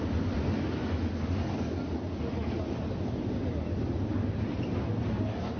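Double-stack container freight train passing at speed: a loud, steady rumble of wheels and cars on the rails.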